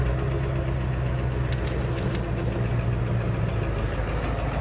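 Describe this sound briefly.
Ford diesel truck engine running steadily at an even speed, with no exhaust system or muffler fitted.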